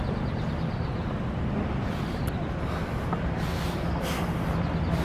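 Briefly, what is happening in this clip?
Steady road-traffic rumble from cars and trucks on a city street, with a few short, sharp ticks scattered through it.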